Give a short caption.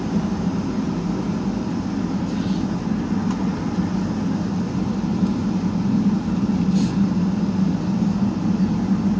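Boeing 757-200 taxiing, its engines heard from inside the passenger cabin as a steady hum and rumble.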